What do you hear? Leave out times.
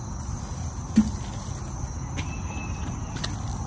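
Insects chirping in a steady high trill with an even pulsing, over a low steady outdoor rumble, with a few faint taps.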